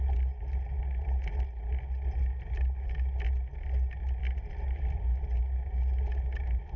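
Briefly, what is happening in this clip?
Fat bike riding over packed snow, heard through a camera mounted on the bike: a loud, steady low rumble from the tyre and frame vibration, with many small clicks and rattles.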